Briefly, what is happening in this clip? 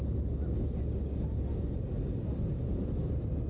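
Steady, low-pitched cabin noise of an Airbus airliner climbing after takeoff: engine and airflow noise heard from a window seat over the wing.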